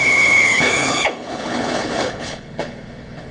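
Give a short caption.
A power cutting tool running with a steady high whine while cutting sheet metal.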